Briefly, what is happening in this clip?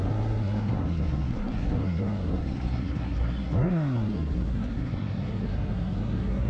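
Kawasaki ZX-10R inline-four motorcycle engine running under way, heard from just behind the bike.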